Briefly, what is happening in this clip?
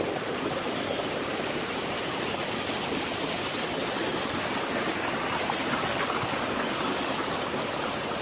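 Mountain stream running over rocks: a steady rushing of water.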